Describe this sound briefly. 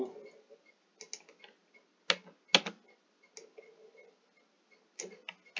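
Computer keyboard being typed on in short bursts, with pauses and single key presses between them.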